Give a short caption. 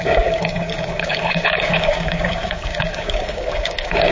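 Water sounds heard from underwater while snorkeling: muffled sloshing and bubbling, with irregular clicks and knocks and a faint steady hum underneath.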